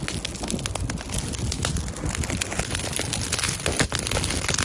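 Newly lit campfire of dry split kindling and birch crackling, with irregular sharp pops and snaps as the flames catch. A low bump near the end.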